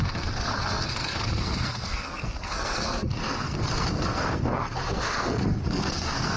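Skis scraping over hard, icy snow on a downhill run, the scrape swelling and easing as the skier turns, with wind noise rumbling on the microphone.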